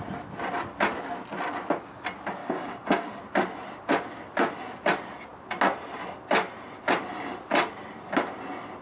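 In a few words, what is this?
grill brush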